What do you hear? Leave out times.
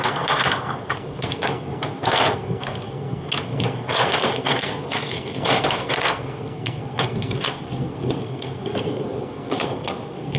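Window tint film crinkling and crackling as it is handled and laid onto wet car door glass.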